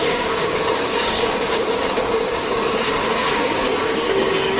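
Wind and road noise from a bike moving through city traffic, with a steady drone that drops to a lower pitch near the end.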